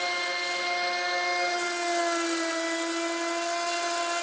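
Trim router running as a CNC spindle, its bit cutting through a wooden board: a steady high motor whine over the rasp of wood being cut. Its pitch sags slightly a little after halfway as the cut loads it.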